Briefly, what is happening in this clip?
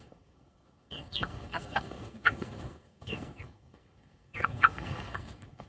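Mechelen (Malines) chickens clucking and peeping softly in several short bursts, with bursts of rustling noise.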